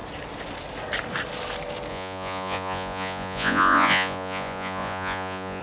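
Miniature pinschers playing and chasing one another. About three seconds in, one gives a short vocal sound as two of them tussle over a toy, the loudest moment.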